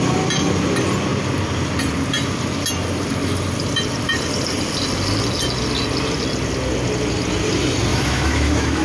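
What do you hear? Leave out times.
Road traffic passing close by, swelling and fading several times.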